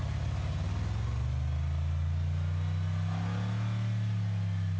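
A car engine held at high revs, just under 4,500 rpm, steady and loud, for a stationary exhaust-noise measurement. The car's exhaust had already read a couple of decibels over its registered standing-noise limit.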